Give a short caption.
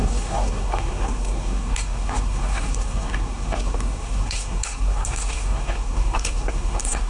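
Close-up eating sounds: a lettuce wrap of grilled meat being bitten into and chewed, with crisp lettuce crunching and many small wet clicks.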